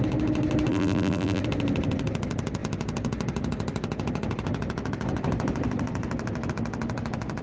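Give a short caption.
Fishing boat's inboard engine running under way, a loud, rapid, even beat of exhaust strokes.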